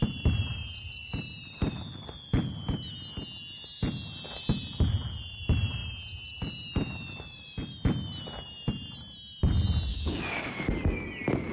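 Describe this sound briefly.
Fireworks going off in rapid succession: dense bangs and crackling.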